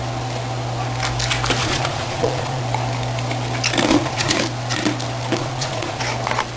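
Soft clicks and rustles from a Shetland Sheepdog moving as it settles from lying down into a sit. They are busiest about four to five seconds in, with two sharper clicks near the end, over a steady low hum.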